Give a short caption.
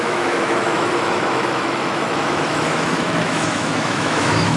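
Engine and road noise of a tuk tuk moving through heavy city traffic, heard from inside its open-sided cab.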